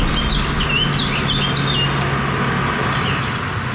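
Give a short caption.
Small birds singing in short, quick chirping phrases over a steady low hum and outdoor rumble.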